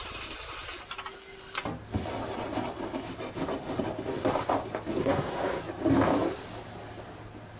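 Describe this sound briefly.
Hand scrubbing along the oiled steel blade of an 1880s Richardson Bros. rip saw.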